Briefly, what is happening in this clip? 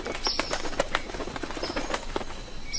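Hummingbirds fighting at close quarters.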